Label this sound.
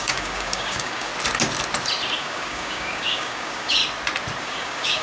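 birds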